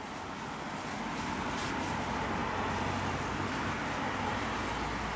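Steady roar of road traffic, with faint crinkling of a wet plastic bag being searched by gloved hands.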